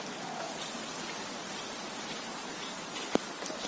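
Steady rain falling, an even hiss flecked with small drop ticks. A single sharp click about three seconds in is the loudest sound.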